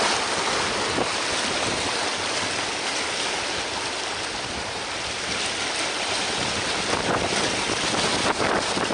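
Wind buffeting the microphone over small waves washing and splashing against the rocks of a breakwall, rising and falling irregularly.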